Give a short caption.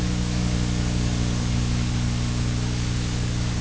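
Steady electrical mains hum with its evenly spaced overtones under a constant hiss, the noise floor of an old analog videotape recording; no animal sounds stand out.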